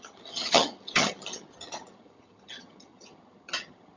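Dried, silver-painted monstera leaves and stiff New Zealand flax leaves being handled as the flax is pushed through the holes in the monstera. They make a few short, dry crackles and clicks, the loudest about a second in and another near the end.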